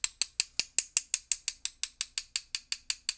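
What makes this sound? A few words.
paintbrush tapping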